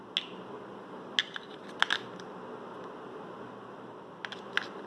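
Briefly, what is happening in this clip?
Sharp plastic clicks and taps as AAA batteries are pushed into a Zoom H1n handheld recorder's battery compartment and the plastic battery cover is fitted back on, about ten clicks in all, over a steady background hiss.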